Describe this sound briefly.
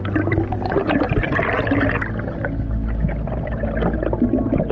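Water gurgling and bubbling around an underwater camera just below the surface, crackly and uneven, loudest in two spells.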